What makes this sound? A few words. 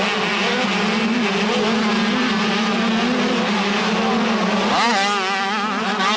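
motorcycle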